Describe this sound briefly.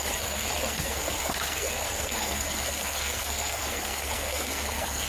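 Water running and trickling steadily, like a small stream, with many small irregular splashes.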